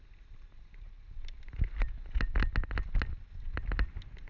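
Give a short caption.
Road bike being ridden on a tarmac road, with rattles and knocks from road bumps and wind rumble on the microphone.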